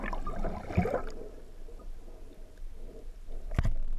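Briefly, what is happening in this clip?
Shallow sea water heard underwater through a camera housing: a steady muffled wash with gurgling, broken by several louder surges of turbulent water from waves breaking just overhead.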